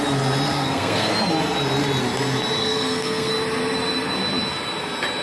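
Bagless upright vacuum cleaner running steadily, an even motor drone with a high whine over it.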